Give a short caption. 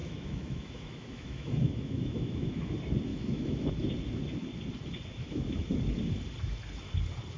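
Thunder rumbling over steady rain.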